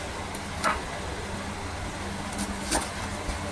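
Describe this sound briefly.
Kitchen knife chopping young jackfruit on a wooden cutting board: about ten sharp knocks of the blade on the board, irregularly spaced, over a low steady hum.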